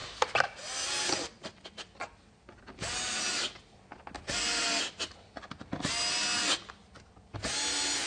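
Cordless drill-driver running in about six short bursts of under a second each, spinning up and winding down each time, as it drives screws into the plastic air filter housing. It is run gently on a low setting so the screws do not strip the plastic. Small clicks come between the runs.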